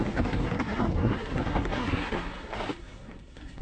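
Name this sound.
wind noise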